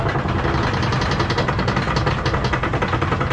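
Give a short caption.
Roller coaster train running along its track.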